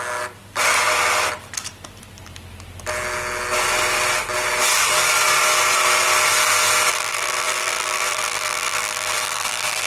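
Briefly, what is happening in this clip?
Power drill spinning a Land Rover 2.25 diesel injector's nozzle pin inside its housing, lapping the stuck seat with toothpaste as grinding paste. The motor runs with a hiss in a few short bursts.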